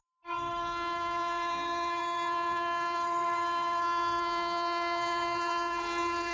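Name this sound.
train horn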